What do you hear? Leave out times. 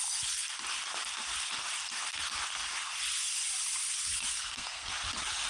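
Soaked chana dal (split Bengal gram) deep-frying in hot oil in an iron karai, a steady sizzle with scattered crackling pops as the moisture on the lentils boils off.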